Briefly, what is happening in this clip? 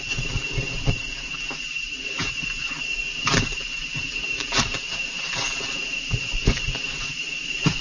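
Insects droning steadily at one high pitch, with scattered knocks and clicks over it.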